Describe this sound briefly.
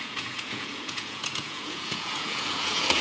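Model train running on the layout's track: the motor and wheels make a steady running noise with scattered clicks over the rail joints.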